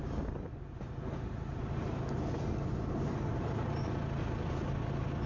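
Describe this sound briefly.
A diesel-hauled train running along the track, heard from an open car.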